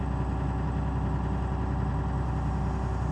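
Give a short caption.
Caterpillar M318C wheeled excavator's diesel engine running steadily with its hydraulics working as the boom is lowered to set the bucket down.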